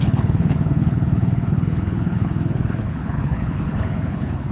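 A small motorcycle engine running with a fast, even low pulse that gradually fades.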